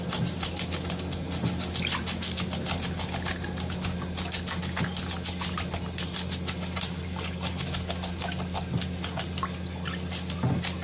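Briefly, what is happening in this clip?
Tap water running into a stainless steel sink while hands rub and rinse a whole fish, giving a rapid, irregular patter of small splashes and wet slaps.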